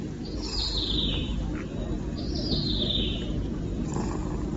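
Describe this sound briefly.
A long-haired calico-and-white domestic cat purring softly and steadily as it sleeps.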